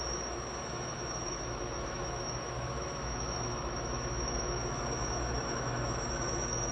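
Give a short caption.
Diesel locomotives working hard up a steep grade: a steady engine drone that grows louder as the train approaches, with a continuous high-pitched squeal from the wheel flanges on the curve.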